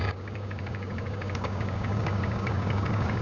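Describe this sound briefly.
Metal-turning lathe running with a steady motor hum and gear whine.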